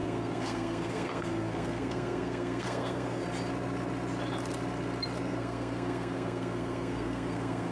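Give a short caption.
Komatsu PC40-7 mini excavator's diesel engine running steadily, with several sharp cracks and crunches of splintering wood as its rake breaks into demolition debris.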